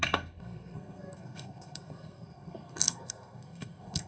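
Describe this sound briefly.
Irregular sharp metallic clicks and taps from a small steel bracket, bolt and screwdriver being handled and fitted against an aluminium chassis frame.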